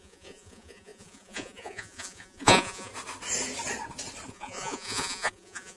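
Kittens leaping at a wallpapered wall, making scattered scrapes and light knocks, with one sharp loud thump about two and a half seconds in.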